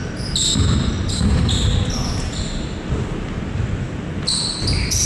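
A basketball bouncing on a hardwood gym floor, the loudest thuds about a second and one and a half seconds in, with short high sneaker squeaks from players running on the court, all echoing in the large hall.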